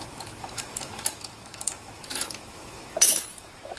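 Irregular light metallic clinks and taps of hand tools being handled on a small engine's cylinder head, with a sharper clank about three seconds in.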